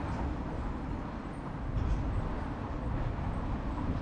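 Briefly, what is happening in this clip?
Steady road traffic on a city street.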